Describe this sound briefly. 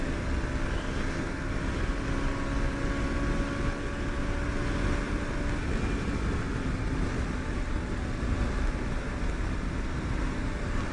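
KTM Duke motorcycle's single-cylinder engine accelerating hard.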